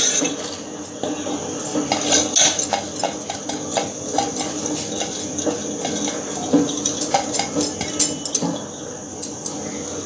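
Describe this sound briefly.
Metal clinks and scraping as soaked rice is tipped from a bowl into a steel pot of boiling water, the bowl knocking the pot.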